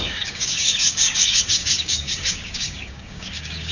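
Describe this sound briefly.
A flock of budgerigars chirping and chattering continuously.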